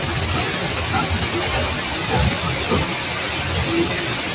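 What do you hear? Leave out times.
Waterfall: a steady rush of falling water and spray, with faint scattered splashes.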